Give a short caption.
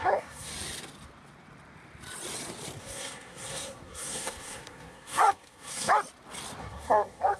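Rottweiler barking in short, sharp barks.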